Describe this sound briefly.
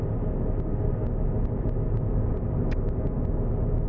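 Steady road and engine noise inside a moving car's cabin.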